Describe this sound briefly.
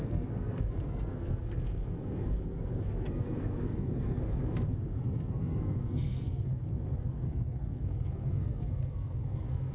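Steady rumble of a car's engine and tyres on the road, heard from inside the cabin.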